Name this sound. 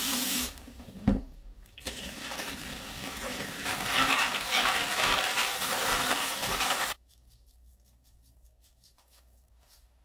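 water tap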